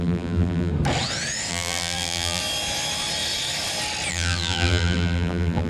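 Miter saw switched on about a second in, its motor whine rising as the blade spins up. It runs steadily for about three seconds while cutting a small wooden block, then is released and winds down with a falling whine, over a steady low hum.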